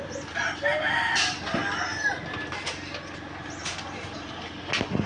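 A rooster crowing once, a pitched call that rises and falls, then a few quick sharp knocks near the end.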